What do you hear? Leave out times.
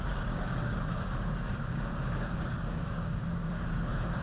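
Car driving at a steady speed: engine and road noise at an even level, with a steady low hum.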